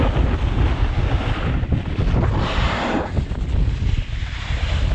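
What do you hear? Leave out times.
Wind buffeting the microphone.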